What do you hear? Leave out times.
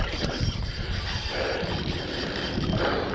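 Shimano Symetre 4000 spinning reel whirring and clicking under load while a hooked fish is being fought.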